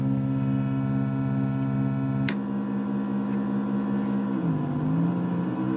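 Homemade Skönt oscillator noise box droning on a steady pitched tone with many overtones. A sharp click a little over halfway through changes the tone, and about two seconds later the pitch swoops down and back up as a knob is turned.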